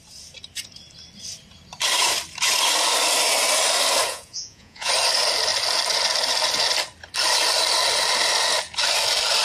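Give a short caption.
Toy RC rock crawler driving across a deep bed of dried maize kernels: its electric motor and gearbox whirring while the tyres churn through the kernels.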